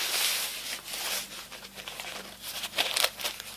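Rustling and rubbing as a rolled diamond painting canvas is handled, with a louder cluster of crinkles about two and a half seconds in.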